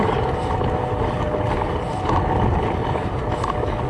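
Plastic wheels of a toy doll stroller rolling over asphalt: a steady rolling noise with a few faint clicks.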